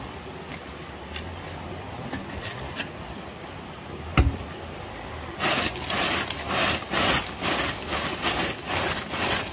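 A single knock, then a run of short scraping strokes, two or three a second, lasting about five seconds and ending in a couple of sharp clicks.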